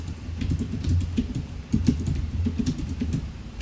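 Typing on a computer keyboard: a quick, irregular run of soft keystrokes over a faint low hum, the keystrokes thinning out near the end.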